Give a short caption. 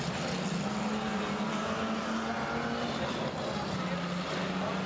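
A pack of speedway stock cars racing around a dirt oval, their engines revving up and down as they lap.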